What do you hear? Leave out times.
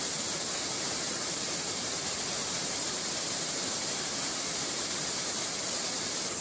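River in flood rushing over rocks and rapids.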